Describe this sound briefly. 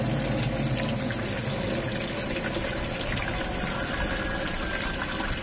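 Water from a garden hose pouring in a steady stream into the plastic tank of a hand-pump garden sprayer, splashing into the water already in it.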